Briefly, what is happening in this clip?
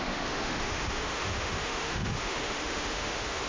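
A steady, even rushing noise.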